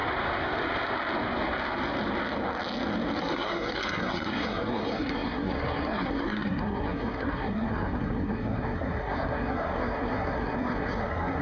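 Avro Vulcan bomber's four Rolls-Royce Olympus turbojets, a steady jet rumble as the aircraft flies away.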